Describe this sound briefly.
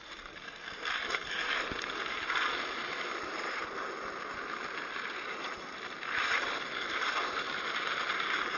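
Skateboard wheels rolling over concrete and smooth floors, a steady rolling noise broken by several sharp clacks of the board being popped and landed.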